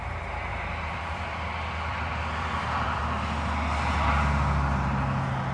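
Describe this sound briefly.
A vehicle passing at a distance.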